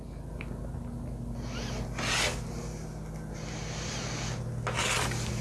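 Rotary cutter rolling along the edge of a clear acrylic quilting ruler, slicing through cotton fabric on a cutting mat: two short cuts, about two seconds in and about five seconds in, trimming the sides of a half-square triangle block.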